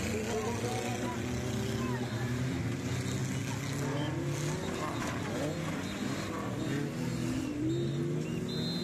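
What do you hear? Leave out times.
Several stock-car engines racing together on a dirt track, their notes rising and falling as the drivers rev through the bends.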